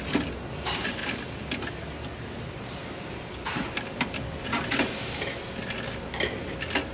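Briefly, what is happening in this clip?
Hand tools and loose metal fittings clinking and knocking irregularly against a metal case while fittings are being unscrewed, over a steady low hum.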